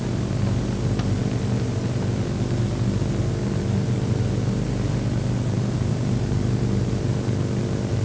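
Steady hiss with a low electrical hum underneath.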